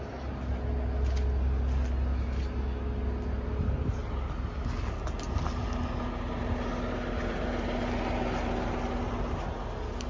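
Semi truck's diesel engine idling steadily, an even low hum.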